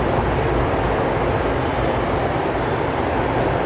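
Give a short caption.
Steady background hiss.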